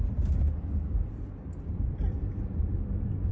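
Road and tyre noise inside the cabin of a Jaguar I-PACE electric car driving at about 33 mph: a low steady rumble, with a brief louder thump about half a second in.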